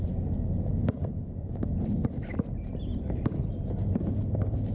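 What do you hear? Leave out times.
Outdoor basketball play on a hard court.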